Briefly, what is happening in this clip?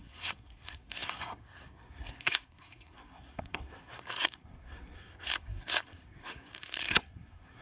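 Morakniv knife slicing a raw potato into wedges on a thin plastic cutting mat: a run of irregular crisp cuts, with the blade clicking against the mat.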